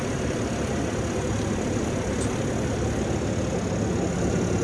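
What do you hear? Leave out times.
A vehicle engine running steadily, a low drone.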